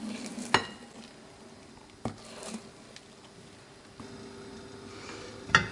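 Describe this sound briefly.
A spatula folds whipped egg whites into batter in a ceramic bowl, with a few knocks against the bowl.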